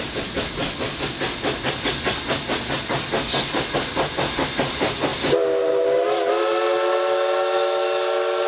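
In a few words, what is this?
steam locomotive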